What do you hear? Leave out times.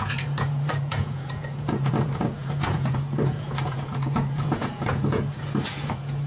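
Hand screwdriver turning the heatsink's mounting screws into the CPU cooler bracket: irregular small metallic clicks and scrapes as the screws are run in toward hand tight, one after another for even pressure. A steady low hum runs underneath.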